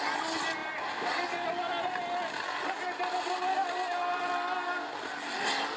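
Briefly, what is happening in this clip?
An off-road 4x4's engine revving hard under load as it drives through mud, its pitch rising and falling, with people's voices mixed in.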